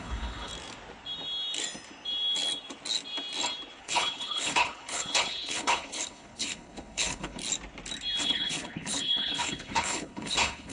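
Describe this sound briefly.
Ratchet wrench clicking in short runs as a bracket bolt holding the evaporator core is turned loose.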